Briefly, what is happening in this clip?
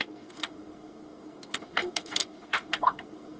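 Test leads with metal clips and banana plugs being handled and set down on a bench: scattered light clicks, clatters and a few sharper taps at an uneven pace.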